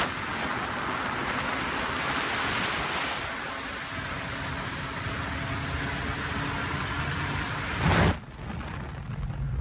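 A 1977 Porsche 911 at speed on a gravel road: tyres crunching over gravel with wind noise. About eight seconds in there is a brief loud burst of noise. After it, the car's air-cooled 2.7-litre flat-six engine is heard from inside the cabin, getting louder near the end.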